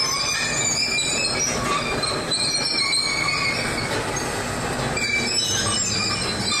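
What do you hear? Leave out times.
Kobelco SK200 hydraulic excavator running and moving its boom and arm, with loud high-pitched squealing and screeching in repeated bursts over a low engine rumble.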